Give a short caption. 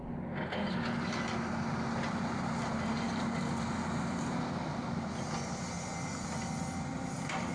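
Volvo crawler excavator's diesel engine running steadily under load as it digs and loads soil.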